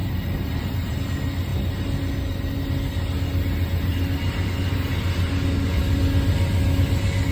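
Low rumble of an approaching Amtrak passenger train, growing slowly louder.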